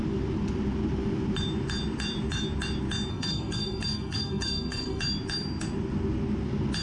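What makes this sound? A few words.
hammer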